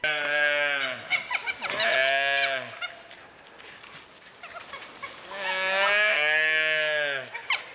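Gaur calling: repeated drawn-out bleating bawls, each about a second long and dropping in pitch, the distress calls of the gaur during a dhole attack on its calf.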